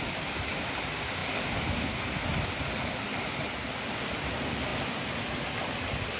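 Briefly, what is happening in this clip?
Waterfall pouring down a rock face into a plunge pool: a steady, unbroken rush of falling and splashing water.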